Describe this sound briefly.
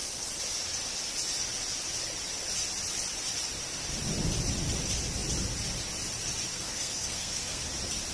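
Steady heavy rain with rolls of thunder.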